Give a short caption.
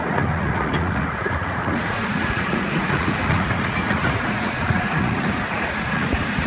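Ride-on miniature steam train running along the track: a steady rumble and clatter of the wheels on the rails.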